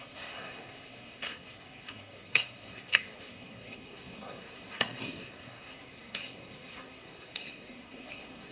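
Spoon and fork clinking and scraping against a plate while eating rice, in scattered sharp clinks, the two loudest a little over half a second apart about two and a half seconds in.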